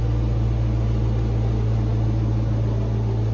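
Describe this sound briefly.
Dodge Challenger R/T's 5.7-litre HEMI V8 idling steadily.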